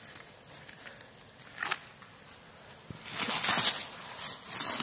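Hands rustling through dry grass and moss while picking mushrooms at ground level: a few faint crackles, then a louder scratchy rustle starting about three seconds in.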